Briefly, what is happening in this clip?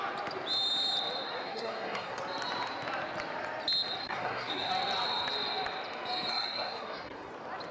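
Basketball game in a large hall: a ball bouncing on the court under a steady hum of many voices, with repeated short high-pitched squeals.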